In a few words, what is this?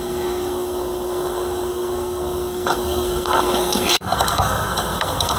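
electrical hum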